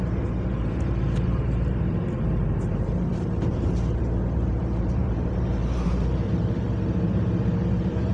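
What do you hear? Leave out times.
Diesel engine of an Alexander Dennis Enviro400 hybrid double-decker bus, heard from the upper deck, running with a steady low drone as the bus drives. The drone shifts slightly in pitch a few times.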